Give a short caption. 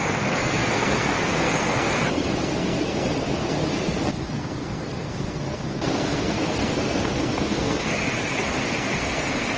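Loud, steady rushing of a waterfall.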